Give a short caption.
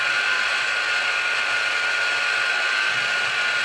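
A CNC-converted Precision Matthews PM-727M mill cutting aluminium angle with an end mill, its spindle running steadily under the cut.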